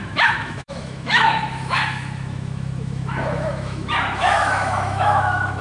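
Dog barking in short, separate barks through the first half, then in a quicker run over the last two seconds.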